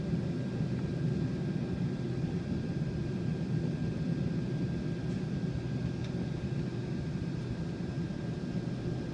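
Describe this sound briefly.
Cabin noise of a Boeing 767-400ER taxiing on the ground: a steady low rumble from the idling jet engines and the rolling airframe, with a thin steady whine above it.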